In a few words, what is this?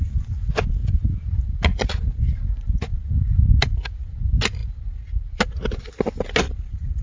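digging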